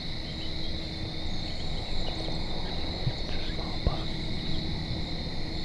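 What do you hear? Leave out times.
Steady chorus of crickets: a continuous high trill with a fainter, lower trill beneath it, over a low rumble.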